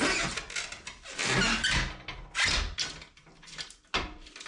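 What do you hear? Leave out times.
Metal wall safe being pushed and shifted into a wooden-framed wall opening for a test fit: a series of irregular thunks and scraping as the steel box rubs and knocks against the frame.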